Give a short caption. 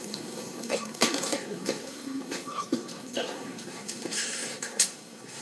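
Grand Marnier sizzling and flaming in a metal crêpe pan.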